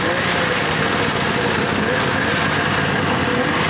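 Snowmobile engine idling steadily.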